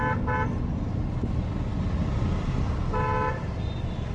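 Vehicle horns honking in congested street traffic: two quick toots right at the start and one longer toot about three seconds in, over a steady rumble of engines and road noise.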